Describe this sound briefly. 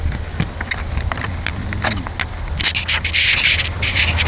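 Handling noise of a small camera being picked up and held. Scrapes and sharp clicks come against the microphone.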